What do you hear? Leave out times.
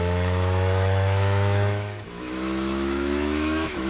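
A motorcycle engine accelerating hard through the gears.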